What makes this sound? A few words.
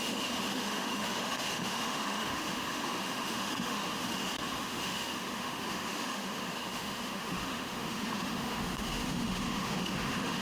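river rapids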